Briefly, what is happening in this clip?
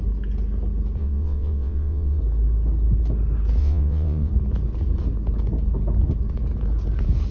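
Car driving slowly over gravel, heard from inside the cabin: a steady low rumble of engine and tyres, with faint light squeaks and ticks from the car as it rolls.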